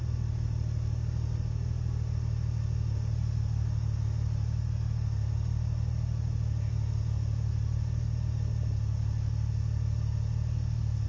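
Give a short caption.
Motorcycle engines idling steadily, a constant low hum with no revving.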